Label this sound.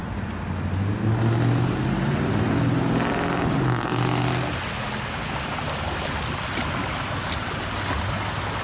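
car; flowing water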